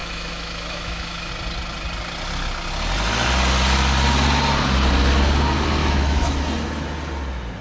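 Iveco minibus engine idling at a stop, then revving up as the bus pulls away. The engine rises in pitch and grows louder for a few seconds, then fades as it drives off.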